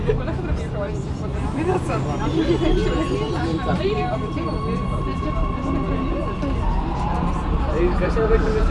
waiting for my train and traveling one stop. (sony d50)
Warszawa, Poland, November 2015